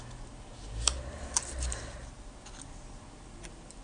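Tarot cards being handled on a cloth-covered table: light, irregular clicks and taps as cards are picked up and flipped over, with a small cluster about a second in.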